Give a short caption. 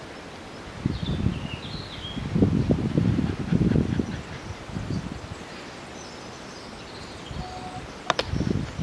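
Outdoor ambience on grass.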